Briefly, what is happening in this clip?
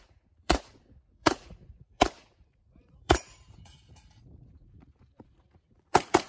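About fifteen 9mm shots from a Tanfoglio Stock 2 pistol, fired as a competitor runs an IPSC stage.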